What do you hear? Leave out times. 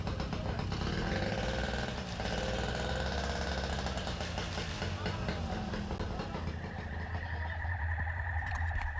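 A motorcycle engine revved in a long run of quick blips.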